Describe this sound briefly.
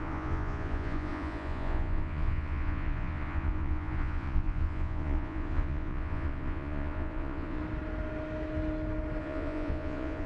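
Twin-engine jet airliner's engines running at low taxi thrust as it lines up for take-off: a steady hum with a constant tone over a low rumble.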